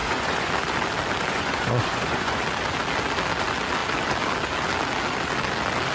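Steady rain falling on surfaces, an even, dense hiss, with one brief low thump about one and a half seconds in.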